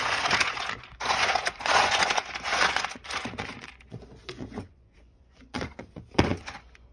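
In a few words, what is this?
rocks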